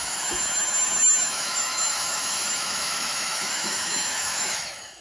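Dyson DC58 cordless handheld vacuum running steadily with a high whine as it vacuums dust from fridge condenser coils. About four and a half seconds in it is switched off and the motor winds down with a falling whine.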